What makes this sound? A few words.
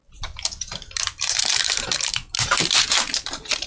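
card pack wrapper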